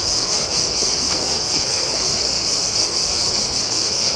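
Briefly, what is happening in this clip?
Dense, high-pitched insect chorus, trilling steadily with a fast pulse.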